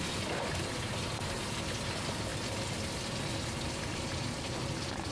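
Water splashing steadily into the open livewell of a bass boat from its aerator pump, with a light click about one and a half seconds in.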